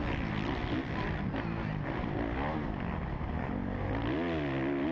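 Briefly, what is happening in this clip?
Kawasaki KX450F motocross bike's single-cylinder four-stroke engine heard onboard at race pace.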